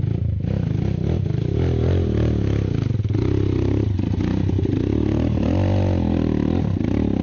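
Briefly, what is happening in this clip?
Small dirt-bike engine labouring up a steep, rutted trail climb, its revs wavering up and down under load.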